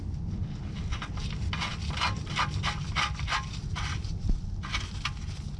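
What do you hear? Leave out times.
Gloved hand rubbing and scraping against the underside of the oil pan of the OM617 diesel, a run of irregular short scrapes and ticks over a low steady rumble.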